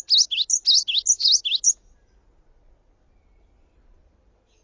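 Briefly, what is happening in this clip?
Cinereous tit (gelatik batu) singing.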